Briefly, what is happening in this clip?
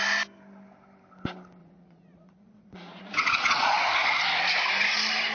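1994 Toyota Corolla doing donuts: the engine revs high and steady while the tyres squeal.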